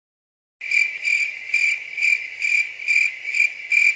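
A cricket chirping: a steady high trill that pulses about twice a second, starting just under a second in.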